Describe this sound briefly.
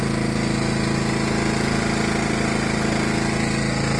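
Kohler Command 12.5 hp single-cylinder engine of a John Deere LA105 lawn tractor running at a steady speed.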